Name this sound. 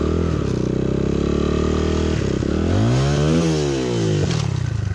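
dirt bike engine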